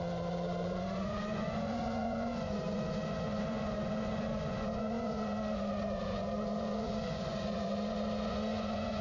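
FPV multirotor's motors and propellers whining, heard close from the craft's onboard camera. The pitch steps up about a second in and then wavers up and down with the throttle.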